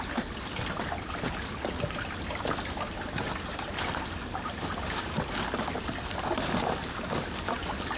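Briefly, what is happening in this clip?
Small bush creek trickling steadily over stones, with scattered sharp clicks and knocks as someone moves about and handles things at the water's edge.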